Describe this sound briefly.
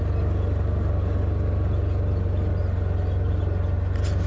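Pickup truck driving on a dirt road, heard from inside the cab: steady low engine and road rumble.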